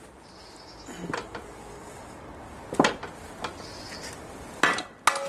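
Several separate sharp metal clanks and clinks as the steel parts of a Jaguar E-type rear suspension assembly are handled and knocked together. The last one, near the end, rings briefly.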